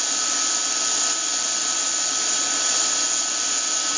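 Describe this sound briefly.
TIG welding arc from a Harbor Freight Titanium Unlimited 200 inverter welder, hissing steadily with a faint electrical whine while silicon bronze rod is brazed onto thin 16-gauge steel tubing.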